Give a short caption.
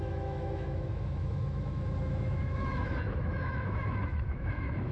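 Approaching freight train's low rumble building steadily louder, heard from between the rails.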